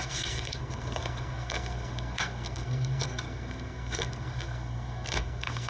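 A plastic Blu-ray case being handled: a handful of sharp clicks and taps a second or two apart, over a steady low hum.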